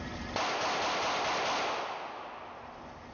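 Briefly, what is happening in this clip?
Electric target-carrier motor running a paper target downrange along its overhead track.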